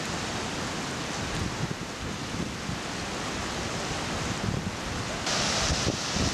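River in flood, fast brown water rushing steadily; about two-thirds of the way in it becomes louder and hissier as the water churns white through the arches of a stone bridge. Wind buffets the microphone in low thumps near the end.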